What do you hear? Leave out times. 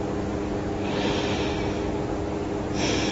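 A woman's slow, steady breathing while holding a seated yoga pose.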